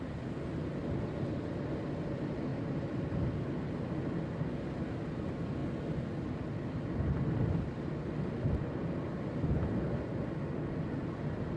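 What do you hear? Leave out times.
Steady road and engine noise of a car driving on a wet road, heard from inside the cabin, with a few low bumps.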